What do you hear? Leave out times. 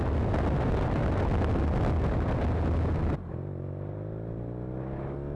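BMW R nineT's 1170 cc boxer twin accelerating through the gears with clutchless upshifts.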